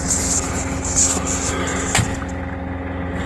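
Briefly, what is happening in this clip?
A pickup truck's cab with the dash lit and the engine not turning over.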